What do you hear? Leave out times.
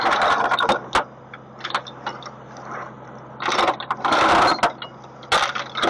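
Engine idling with a steady hum under repeated, irregular loud bursts of metal clanking, rattling and scraping as chains and burnt wreckage are handled.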